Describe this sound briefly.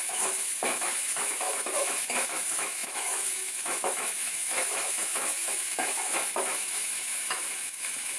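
Onions and green chillies sizzling as they fry in a metal pan.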